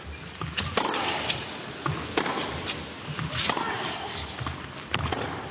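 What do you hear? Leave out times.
Tennis rally on an indoor hard court.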